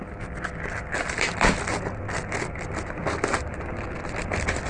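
Thin clear plastic packaging crinkling as it is handled, with two sharp, louder crackles about one and a half seconds in.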